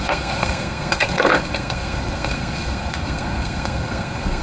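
A sharp tap and then a short clatter of knocks on a wooden table, from a knife and cut lemon halves being handled and set down.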